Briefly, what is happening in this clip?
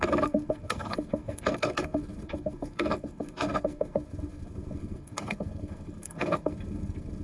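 Ink roller (brayer) rolling printing ink over the slab and the foil plate: irregular sticky clicks and crackles.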